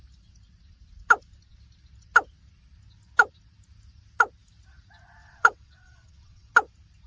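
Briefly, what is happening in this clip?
Watercock calling.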